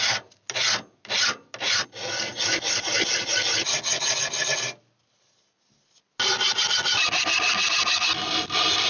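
Flat hand file scraping along a rusted steel knife blade, filing off the rust: a few slow, separate strokes, then quick back-and-forth filing. It stops for about a second and a half, then starts again fast, about five strokes a second.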